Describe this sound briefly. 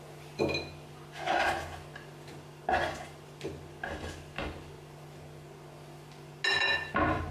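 Hand-held vegetable peeler scraping the skin off a sweet potato in short, irregular strokes, mixed with a kitchen knife tapping and scraping on a wooden cutting board.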